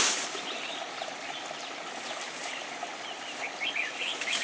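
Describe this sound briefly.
Birds chirping faintly, with quick twittering notes in two short spells, over a quiet outdoor background hiss.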